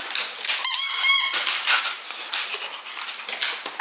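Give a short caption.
Siberian huskies chewing and tussling over a plastic bottle: a run of crackling clicks from the bottle.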